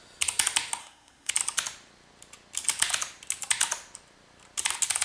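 Typing on a mechanical computer keyboard: five quick runs of key clicks with short pauses between them.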